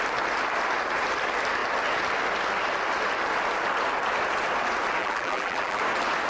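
Audience applauding steadily, a dense even clapping of many hands.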